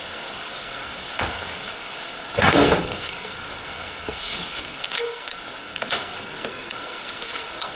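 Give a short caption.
Clicks and knocks from handling a Candy front-loading washing machine's stainless-steel drum and door.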